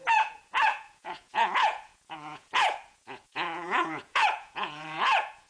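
Pembroke Welsh Corgi barking repeatedly: about ten sharp, high barks in quick succession, broken near the middle by a couple of longer growls.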